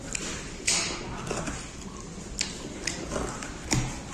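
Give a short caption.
A person eating beef close to the microphone.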